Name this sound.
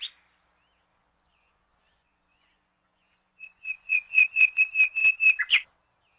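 bird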